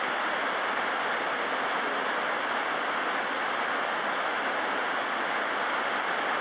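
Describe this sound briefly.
Steady rush of whitewater from a creek pouring over a waterfall and through rapids.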